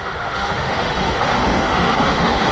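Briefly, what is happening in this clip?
A Kintetsu electric train passing.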